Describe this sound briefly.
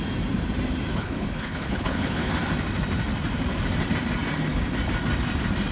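Coal hopper cars of a BNSF coal train rolling past, steel wheels on the rails making a steady rumble and clatter.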